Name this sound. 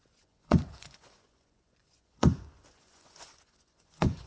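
axe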